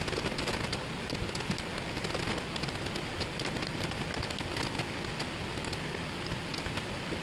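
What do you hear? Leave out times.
Thin wooden jigsaw puzzle pieces clicking and rustling as hands slide and sort them across a table: a dense, irregular run of light clicks and taps.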